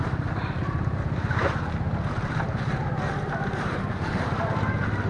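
A small engine running steadily, its low pulsing even throughout, with wind buffeting the microphone.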